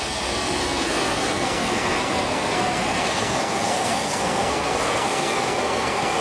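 Meitetsu electric train passing through a station at speed without stopping: a steady rumble of wheels on rail that builds in the first second and then holds, with a faint steady tone in it.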